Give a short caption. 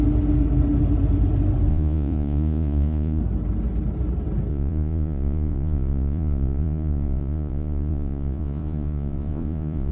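Scania OmniCity bus heard from inside the saloon, its diesel engine running with a steady low rumble.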